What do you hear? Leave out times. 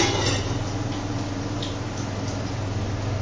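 Cooking at the stove: pans and utensils clinking now and then over a steady low hum.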